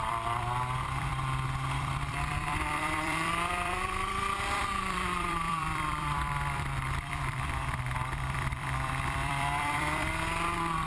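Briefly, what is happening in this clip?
Rotax Max 125 single-cylinder two-stroke kart engine at racing speed, heard from onboard the kart.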